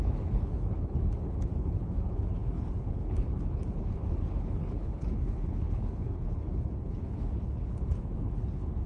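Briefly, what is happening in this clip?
Cabin noise of an Airbus A350-900 airliner landing: a steady rush on final approach.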